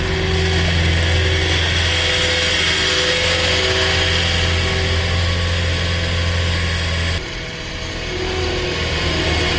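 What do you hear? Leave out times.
Cat 242D skid steer loader's diesel engine running while the machine is driven and works its bucket.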